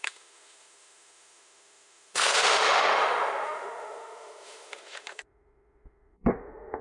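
A single .410 shotgun shot from a Rossi Circuit Judge's 18.5-inch unchoked barrel, firing #6 birdshot: a click, then a loud sharp report that echoes and fades over about three seconds. About four seconds later comes a second, even louder sharp bang with a shorter ringing tail.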